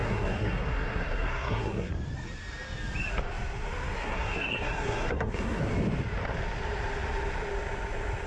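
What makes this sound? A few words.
wind noise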